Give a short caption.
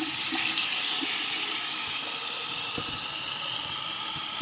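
Kitchen tap water running into a stainless steel sink, with knocks of a plastic cutting board being handled.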